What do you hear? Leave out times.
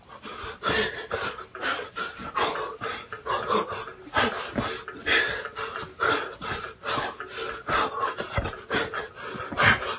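A man's sharp, rapid breathing while shadowboxing: a quick hiss of breath out with each punch and head movement, many short breaths in quick, irregular succession.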